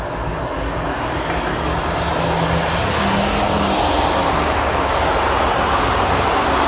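Distant engine rumble from outside, slowly growing louder from about one and a half seconds in.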